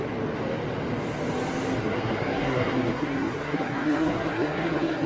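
Red-and-cream Kintetsu electric train moving alongside the platform: steady rumble of wheels on the rails, with a motor whine that rises gradually in pitch as the train picks up speed.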